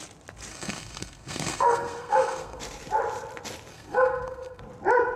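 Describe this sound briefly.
Footsteps crunching through dry leaves and twigs.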